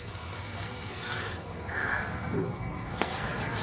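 Crickets trilling in a steady, high-pitched chorus.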